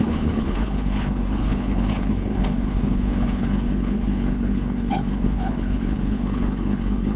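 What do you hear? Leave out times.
Sport motorcycle engine running at low, steady revs while creeping along in slow traffic.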